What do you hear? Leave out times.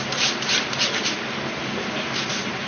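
Raw potato being grated by hand: quick scraping strokes that come in bunches of several, with short pauses between them.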